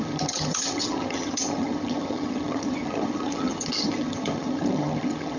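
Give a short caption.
Boiled Dungeness crab shell being cracked and picked apart by hand while eating: a handful of sharp cracks and clicks.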